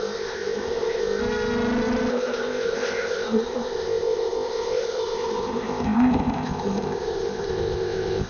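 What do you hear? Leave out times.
FPV racing quadcopter's electric motors and propellers whining steadily as it flies low, the pitch wavering slightly with the throttle.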